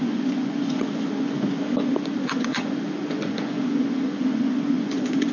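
A few computer keyboard keystrokes typing a short word, mostly about one and a half to two and a half seconds in, over a low steady hum.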